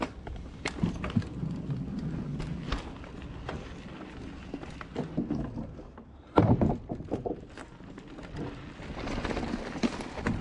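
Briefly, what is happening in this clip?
Mountain bike ridden over rocky, rooty singletrack: tyres crunching over dirt and dry leaves.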